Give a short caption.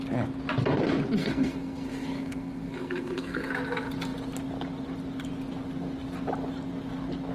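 Close-miked eating sounds: soft chewing and mouth clicks over a steady low hum.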